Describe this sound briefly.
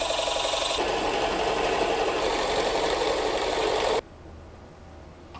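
Power tools at work in a run of short clips.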